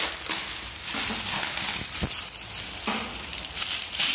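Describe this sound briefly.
Clear plastic packaging crinkling as hands handle it: a dense rustle with many small crackles.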